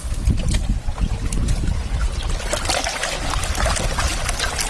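Wind rumbling on the microphone, with river water sloshing and splashing as a plastic crate of shrimp is swished through it to rinse the catch.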